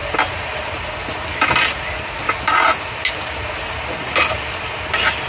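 About ten scattered light clicks and knocks of a serving spoon against a pan and plate as grilled chicken is ladled out over a wood fire, over a low steady hiss.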